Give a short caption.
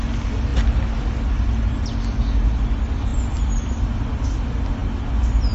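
Outdoor woodland background.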